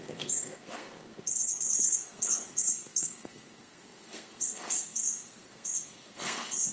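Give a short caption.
A dog nosing and batting a cat's lattice ball toy across a rug and wood floor, the ball rattling in short irregular bursts among clicks and knocks.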